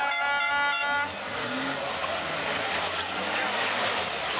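A horn blares in one steady, high tone and cuts off abruptly just over a second in. The race trucks' engines then carry on as a steady, distant rumble.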